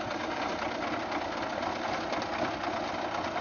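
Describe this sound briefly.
GAZ-66 truck's engine running as the truck crawls over a pile of logs.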